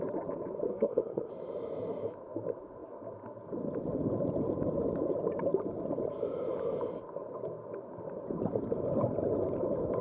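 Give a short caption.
Scuba diver breathing through a regulator underwater.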